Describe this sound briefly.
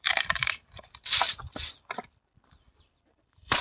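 A long-handled axe chopping firewood.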